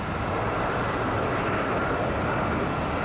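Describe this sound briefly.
Airbus A320 jet engines with a steady whine over a steady rush, as the airliner lands and rolls out along the runway.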